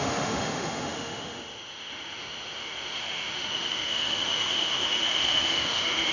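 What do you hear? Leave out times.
Water pouring over a low river weir, a loud steady rush.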